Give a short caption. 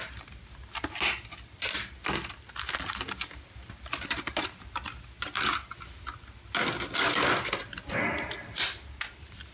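Trading cards and their plastic wrapping being handled: irregular rustling, crinkling and tearing, with cards clicking against each other.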